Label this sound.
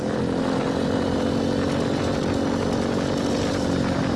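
motorcycle engine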